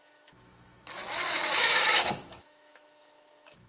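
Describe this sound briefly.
Cordless drill driving screws to fasten hairpin legs to a wooden tabletop.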